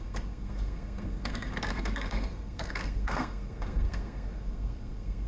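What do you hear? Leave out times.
Typing on a computer keyboard: a quick run of keystrokes entering a login password.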